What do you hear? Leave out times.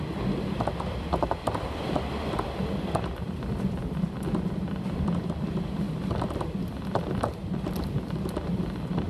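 Inside a diesel railcar running at speed: a steady low rumble and drone of wheels on rail, with scattered clicks and knocks from the track.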